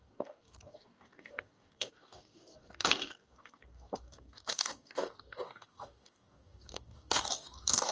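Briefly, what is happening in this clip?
A person chewing a meal of dal, rice, papad and salad close to the microphone, with repeated short crunchy bites.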